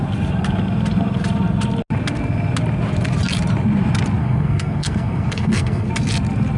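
Knives cutting chunks of melon over a stainless steel bowl, with irregular light clicks and taps as blades and pieces hit the metal, over a steady low hum.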